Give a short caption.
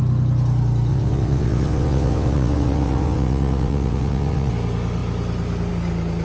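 Chrysler 300's 3.5-litre V6 idling steadily on fresh spark plugs, no longer misfiring, with a bit of an exhaust leak.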